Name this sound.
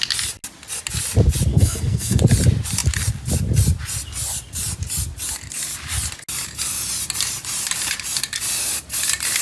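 spray paint can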